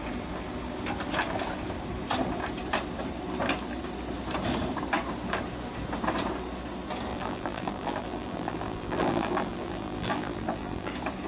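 Standing Harz narrow-gauge Mallet steam tank locomotive 99 5906-5 hissing steadily. Irregular sharp metallic knocks and clanks come through the hiss, a cluster of them about three quarters of the way through.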